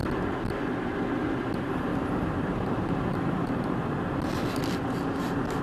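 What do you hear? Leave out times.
A car driving.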